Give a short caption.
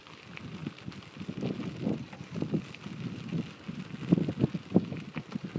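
Bicycle tyres rolling over a gravel trail: a continuous crunching and crackling, with irregular louder crunches and small clicks.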